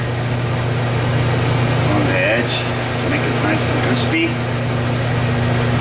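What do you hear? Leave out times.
Steady low hum of a kitchen exhaust fan over a stove where a dosa is cooking in an oiled pan.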